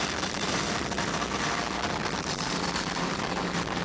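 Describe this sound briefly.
Loud stadium concert sound overloading a phone's microphone: a steady, dense, distorted roar of amplified sound and crowd in which no clear tune stands out.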